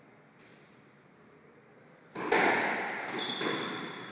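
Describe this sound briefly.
Squash ball struck by rackets and hitting the court walls.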